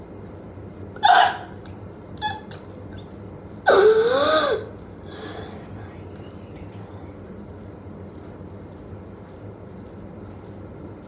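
A person's voice, without words: a short, sharp vocal sound about one and a half seconds in, a fainter one a second later, then a wordless vocal sound of about a second whose pitch slides up and down.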